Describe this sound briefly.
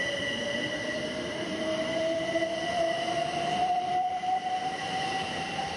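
Class 377 Electrostar electric multiple unit accelerating away, its traction motors whining in a tone that rises steadily in pitch over the rolling noise.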